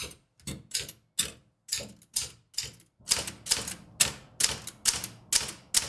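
Typewriter typing a short line: about fifteen sharp key strikes, two to three a second, with the carriage stepping along.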